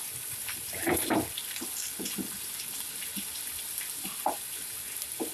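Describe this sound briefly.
Onions, soaked urad and chana dal, dried red chillies and curry leaves sizzling steadily in hot oil in a frying pan.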